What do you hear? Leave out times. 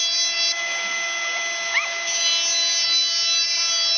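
Jointer (surface planer) of a combination woodworking machine running with a steady motor whine. Its cutterhead planes boards in repeated passes, and the high rushing cutting noise swells and drops away with each pass.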